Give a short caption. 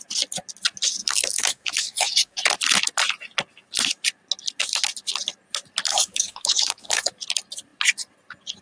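Wax-paper wrapper of a 1990 Fleer basketball card pack crinkling and tearing as it is peeled open by hand, in a run of short, crisp crackles with brief pauses between them.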